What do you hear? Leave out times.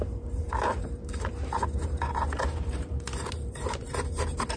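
Metal spoon scraping and scooping gritty potting mix into a small pot while repotting a succulent, grains rattling and trickling, with scattered clicks of the spoon on the pot.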